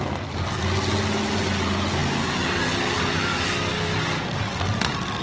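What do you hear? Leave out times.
Engines of several demolition derby cars running and revving, their pitch rising and falling as the cars move around the arena.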